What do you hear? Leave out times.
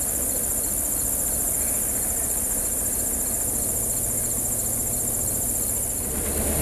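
A chorus of field insects, crickets, in a steady, high-pitched, rapidly pulsing trill over a low vehicle engine rumble.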